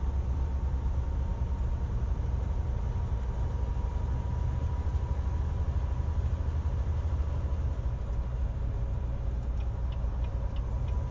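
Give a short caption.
Volvo VNL860 semi truck's diesel engine and tyre noise heard inside the cab, a steady low drone while the truck gathers speed on the highway.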